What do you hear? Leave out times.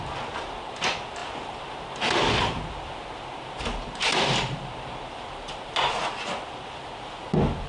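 Staple gun fired overhead into the roof between the rafters, fastening insulation vents.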